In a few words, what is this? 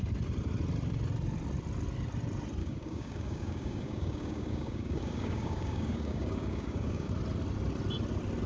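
motorcycle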